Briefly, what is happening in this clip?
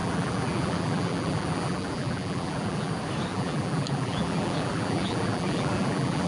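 Steady outdoor background noise with short bird chirps here and there and a faint steady high tone.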